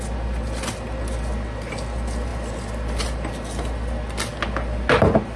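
Light clicks and taps of Ritz crackers being taken out of their package, with a louder knock and rustle about four and a half seconds in, over a low steady hum.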